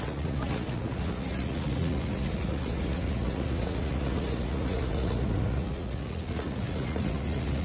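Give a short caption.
Steady engine drone and road noise of a moving vehicle, heard from inside its cabin while driving.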